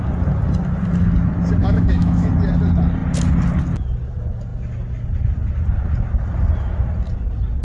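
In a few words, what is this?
chainsaw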